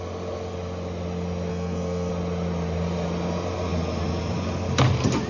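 Tracked skid-steer loader's diesel engine running steadily as it tows a Jeep stuck in deep mud on a strap. About five seconds in, a brief sharp clatter of knocks stands out above the engine.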